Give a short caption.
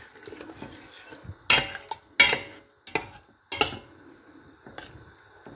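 Metal spoon stirring chicken pieces in a stainless steel pot, clinking and scraping irregularly, with a few sharper knocks against the pot's side.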